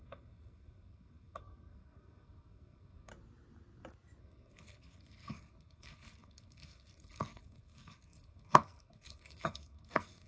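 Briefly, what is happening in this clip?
Wooden spoon mixing rice, radish salad and fried egg in a pot: wet squishing and scraping, with sharp taps of the spoon against the pot.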